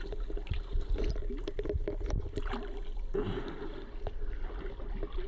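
Water splashing and lapping right at the microphone as the camera is carried through a pool at the surface by someone swimming or wading, with many irregular sharp splashes.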